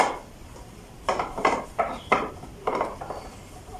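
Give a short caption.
Irregular wooden knocks and small clicks as a wooden connecting arm is fitted and screwed onto the top piece of a pinewood tensegrity table.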